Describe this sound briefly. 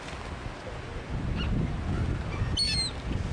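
Seagulls flapping their wings close to the microphone.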